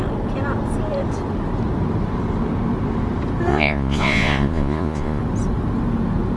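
Steady low rumble of road and engine noise inside a moving car's cabin, with a brief burst of voice about halfway through.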